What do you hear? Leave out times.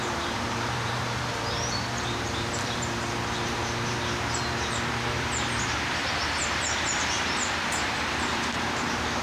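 Small songbirds chirping: many short, high calls scattered through, over a steady rushing background noise and a low hum.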